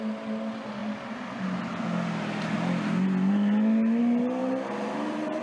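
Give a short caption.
Lamborghini Aventador Roadster's V12 engine running at a steady low pitch.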